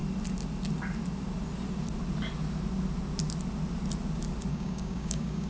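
A tortilla chip scooping through soft, mashed guacamole in a ceramic ramekin, making scattered small wet clicks and light crackles over a steady low hum.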